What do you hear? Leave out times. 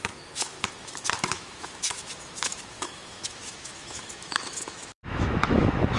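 A basketball dribbled on a concrete sidewalk: repeated sharp bounces mixed with footsteps.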